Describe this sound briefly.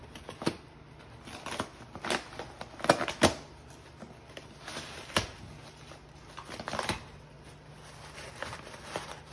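A beagle tearing into a gift box and its tissue wrapping: paper crinkling, rustling and ripping in uneven crackles.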